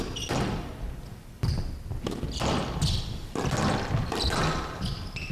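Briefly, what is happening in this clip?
Squash rally: the ball cracks off rackets and walls in a quick, irregular run of sharp impacts that ring in a large hall, with short high squeaks from the players' shoes on the court floor between the shots.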